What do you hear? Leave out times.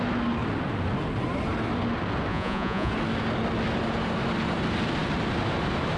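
1997 Yamaha Superjet's modified two-stroke engine with a B-pipe running under throttle at speed.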